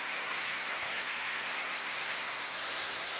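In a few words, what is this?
river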